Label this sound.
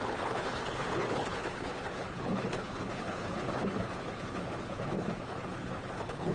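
rain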